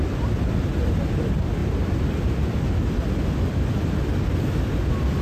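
Horseshoe Falls, the largest of the three Niagara Falls, pouring over its brink: a loud, steady, unbroken rush of water, heaviest in the deep low end.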